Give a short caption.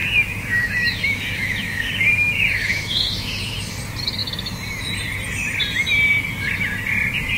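Dawn chorus: many songbirds singing at once, their chirps, whistles and trills overlapping without a break.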